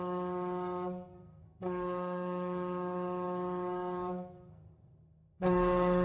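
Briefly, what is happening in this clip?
Hockey arena goal horn sounding in long, deep, steady blasts.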